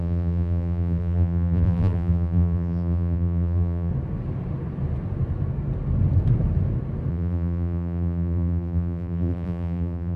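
Steady low rumble of a car driving at modest speed, heard from inside the cabin: engine and tyre noise on the road.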